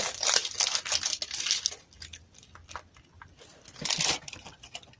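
Packaging being crinkled and torn off a small eyeshadow quad, dense crackling for the first two seconds, then scattered ticks and a second short burst of crinkling about four seconds in.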